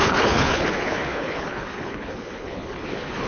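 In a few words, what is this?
noise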